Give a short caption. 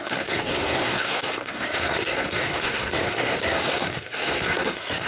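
Plastic mailer bag and plastic-wrapped packages crinkling and rustling as hands rummage through them.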